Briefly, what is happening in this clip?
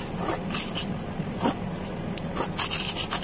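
Small gravel grit rattling as it is spooned into a small plant pot around a cactus as top dressing, in several short bursts.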